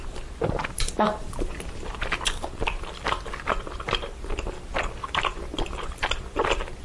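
Close-miked, wet chewing of spicy tteokbokki rice cakes, with irregular mouth clicks and smacks. A brief hum about a second in.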